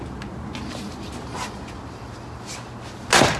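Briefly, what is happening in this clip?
Split poplar firewood knocking and clattering as pieces are handled around a chopping block.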